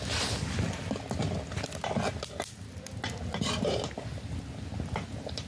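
Metal ladle stirring boiling rice in a metal pot, with irregular clinks and scrapes as it knocks against the pot's sides.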